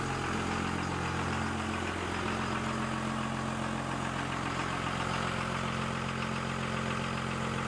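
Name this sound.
diesel engine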